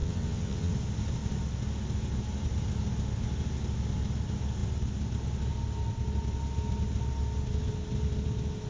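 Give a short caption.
Heavy diesel farm engines running steadily while a J&M grain cart's auger unloads shelled corn into a semi's grain trailer, with a steady whine over the engine noise.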